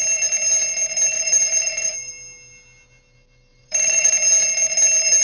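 Telephone bell ringing twice, each ring about two seconds long, with a pause of under two seconds between.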